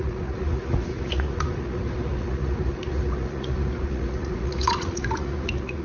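Water splashing and dripping in a plastic hydro-dip tub as a gloved hand dips a fishing-reel part through the paint film and lifts it out, with a cluster of drips about four and a half seconds in. A steady hum runs underneath.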